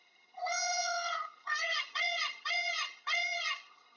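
Male Indian peafowl calling loudly: one long call held about a second, then four short calls in quick succession, each rising and falling in pitch.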